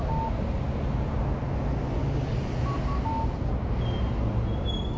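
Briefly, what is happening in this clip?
City street traffic on a wet road: a steady rumble and hiss of passing vehicles and tyres.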